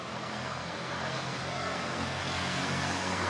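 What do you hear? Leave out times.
Diesel-hauled passenger train pulling out, twin WDG3A ALCo locomotives accelerating: a steady rumble and rush of the train running, with a low engine drone underneath that slowly grows louder.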